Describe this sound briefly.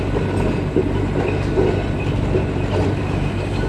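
Open-top Blackpool Boat tram 227 pulling away and running along the street track.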